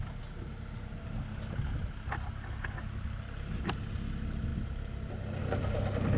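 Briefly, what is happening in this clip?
Kubota KX040 mini excavator's diesel engine running steadily.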